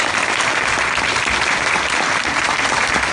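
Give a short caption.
Audience applauding, rising quickly to full strength and holding steady.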